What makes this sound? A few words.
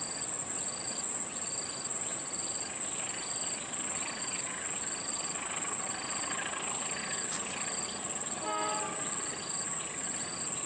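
insects and train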